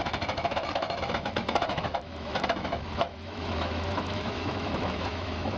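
Continuous rapid mechanical rattling over a steady low hum, dipping briefly twice in the middle.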